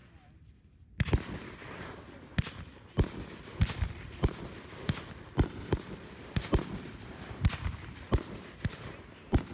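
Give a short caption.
Aerial fireworks going off in quick succession.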